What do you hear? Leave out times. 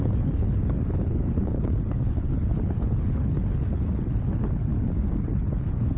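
Wind from a hang glider's flight rushing over the camera microphone: steady, loud wind noise, strongest low in pitch, with no let-up.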